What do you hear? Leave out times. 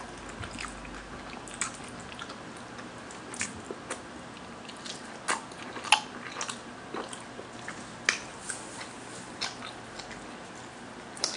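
Close-up eating sounds: chewing and biting crispy naan bread with mozzarella and tomato sauce, with irregular crunches and wet mouth clicks.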